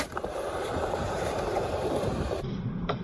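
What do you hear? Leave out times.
Skateboard wheels rolling on concrete, with a few sharp clacks from the board.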